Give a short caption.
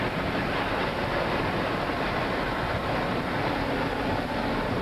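Road noise inside a moving car: a steady rush of tyre and engine noise.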